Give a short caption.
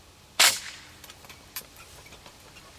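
Sharp metal clacks from an AK-pattern VEPR rifle being handled and readied on the bench.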